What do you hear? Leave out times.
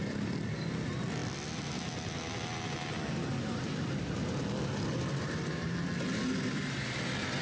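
A pack of small motorcycles running at low speed close by, engines idling and blipping.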